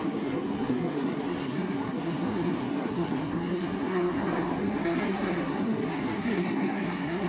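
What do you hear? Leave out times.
Metro car (81-724.1) running through a tunnel, heard from inside the carriage: a steady, unbroken rumble of wheels and running gear on the rails.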